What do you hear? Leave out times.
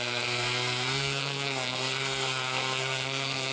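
Husqvarna 325iLK battery string trimmer with square .080 line, edging grass along concrete: a steady motor whine over the hiss of the spinning line cutting.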